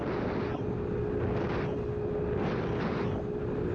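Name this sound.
scooter engine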